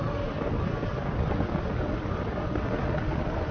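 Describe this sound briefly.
Wind rushing over the microphone and tyre noise of an electric bike riding at speed on a paved road, with a faint steady whine over the noise.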